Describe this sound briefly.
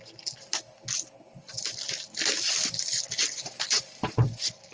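Sports card boxes and packs being opened by hand: scattered clicks and rustles of cardboard and wrappers.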